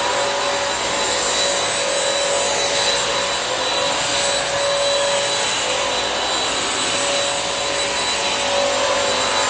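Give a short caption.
Bissell CrossWave wet-dry mop vacuum running steadily as it is pushed over a wet tile floor: a constant rush of suction and brush roll with a steady whine over it.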